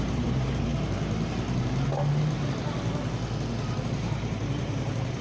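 Street traffic: motorcycle and vehicle engines passing, over a steady low rumble. A brief sharp sound stands out about two seconds in.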